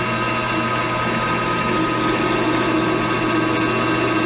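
Metal lathe running with a parting tool feeding under power feed into spinning steel threaded rod, cutting it off: a steady machine whine over the hiss of the cut, with a lower hum joining about halfway through.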